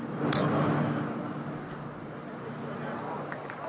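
Golf club striking a ball for a short chip shot off bare ground: one sharp click about half a second in, over steady background murmur.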